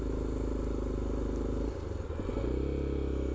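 BMW F700GS parallel-twin motorcycle engine running steadily while riding, its note breaking briefly about one and a half seconds in before settling again.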